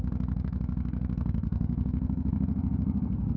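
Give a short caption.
Yamaha V Star 1300's V-twin exhaust running steadily as the motorcycle rides, heard close to the exhaust.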